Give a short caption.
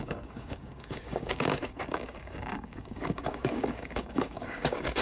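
Cardboard action-figure box being slit open with a pocket knife and its flap worked open by hand: scattered scrapes, taps and crinkles.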